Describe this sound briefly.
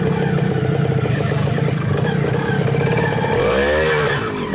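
Classic trial motorcycle engine running at low revs while the bike is ridden slowly over rocks.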